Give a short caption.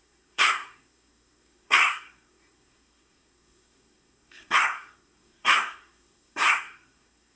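Small dog barking.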